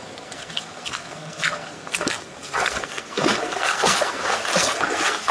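Water splashing and sloshing in short, irregular strokes, sparse at first and busier and louder from about halfway through.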